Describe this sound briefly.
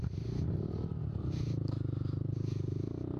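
Motorcycle engine running steadily while being ridden along a dirt trail.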